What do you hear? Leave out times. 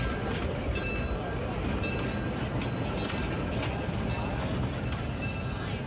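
Steam whistle of 1907 Baldwin narrow-gauge locomotive #3.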